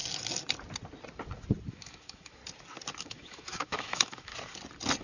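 Metal ratchet-strap buckle being worked open and released: an irregular run of sharp clicks and rattles, with a louder knock about one and a half seconds in.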